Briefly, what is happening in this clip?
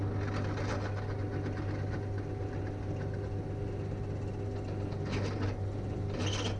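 Bench drill press motor running steadily while its bit bores a hole through a painted wooden whirligig bird body, with intermittent scraping as the bit cuts the wood.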